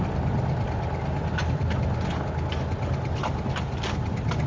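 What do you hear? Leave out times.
Narrow-gauge diesel train running along the track: a steady low engine drone, with irregular sharp clicks and rattles from the wheels on the rails.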